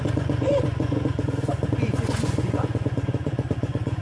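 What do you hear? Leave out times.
Dirt bike engine running on a trail ride, the revs rising and easing off again and again.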